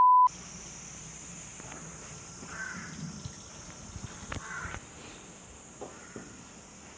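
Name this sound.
test tone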